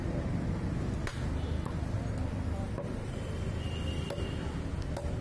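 Butcher's cleaver chopping beef on a round wooden chopping block: five sharp chops at uneven intervals of about a second, the first the loudest, over steady background noise.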